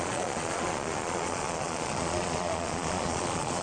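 Fountain jets splashing steadily into a reflecting pool.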